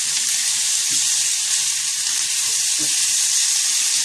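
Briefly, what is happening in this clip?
Sliced mushrooms sizzling in butter in a frying pan while they are stirred with a silicone spatula.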